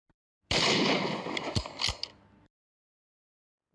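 A sudden loud rush of rustling and crashing noise about half a second in, with a hunting rifle shot as its loudest crack about one and a half seconds in and a second sharp crack just after.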